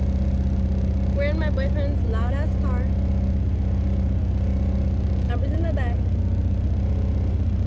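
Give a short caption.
Steady low drone of a car's engine and road noise heard inside the cabin, with a couple of brief knocks early on.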